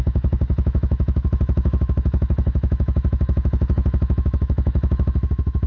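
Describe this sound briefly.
Honda FMX 650's single-cylinder engine through open Giannelli exhausts with the dB-killer baffles removed.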